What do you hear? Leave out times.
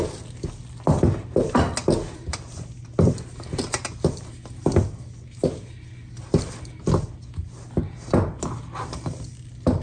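A spoon stirring flour and water into dough in a stainless steel mixing bowl, knocking and scraping against the bowl.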